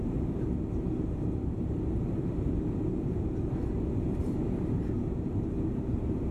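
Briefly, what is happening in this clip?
Airbus A350-900's Rolls-Royce Trent XWB turbofan engines and airflow heard inside the passenger cabin during the climb after takeoff: a steady, deep noise with a faint hum of steady tones.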